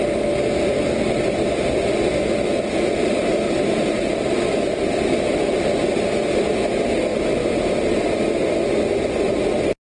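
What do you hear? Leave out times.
Suzuki SV650's V-twin engine idling steadily on a rolling-road dyno.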